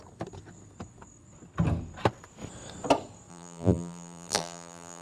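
A car's door and hood latch being worked: a run of sharp clicks with two duller thumps, about two seconds apart. A steady high-pitched insect drone carries on behind.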